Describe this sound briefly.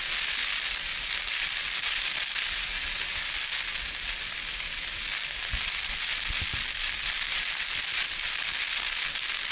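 A crackling hiss, mostly high-pitched, full of fine clicks and swelling and fading unevenly.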